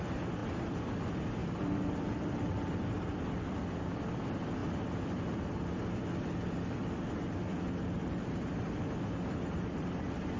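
Helicopter's engine and rotor running in flight, a steady drone heard from inside the cabin.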